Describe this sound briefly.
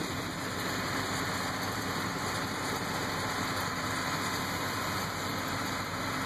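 John Deere tractor's diesel engine running steadily under load, heard from inside the cab while it tows a stuck lorry on a chain through snow.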